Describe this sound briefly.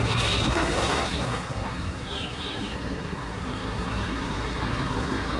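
Road noise heard from a moving motorcycle in heavy traffic: engine rumble and wind.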